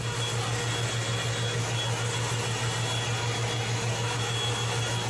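Hot-air styling brush (round-brush hair dryer) running steadily: an even rush of air over a low motor hum.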